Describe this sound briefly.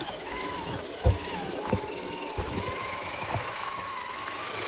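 Traxxas TRX-4 Ford Bronco RC crawler's electric motor and gearbox whining, the pitch wavering up and down with the throttle. Scattered knocks and crunches come from the tyres going over dirt, sticks and stones.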